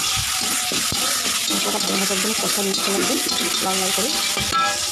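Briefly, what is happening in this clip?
Spice paste of onion, ginger, garlic and green chilli sizzling as it fries in oil in a metal kadai, stirred and scraped round the pan with a metal spatula.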